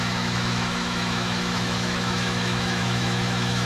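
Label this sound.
faucet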